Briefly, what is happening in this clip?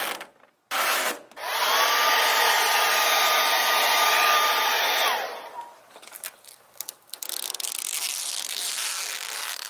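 Vinyl wrap film being rubbed and smoothed onto a truck's bed side: several short hissing, rubbing sweeps.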